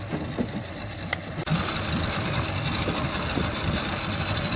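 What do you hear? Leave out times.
Small boat's outboard motor idling.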